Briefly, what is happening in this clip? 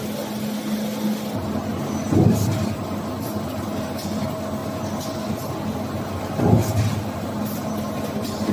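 Paper-roll rewinding machine running with a steady mechanical hum and a constant low drone.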